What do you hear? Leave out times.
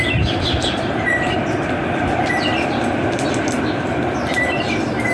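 Small songbirds at a seed-covered wooden ledge.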